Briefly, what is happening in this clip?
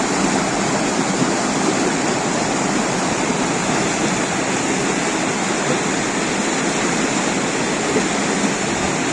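A fast-flowing river rushing over shallow rapids: a steady, unbroken rush of white water churning over rocks.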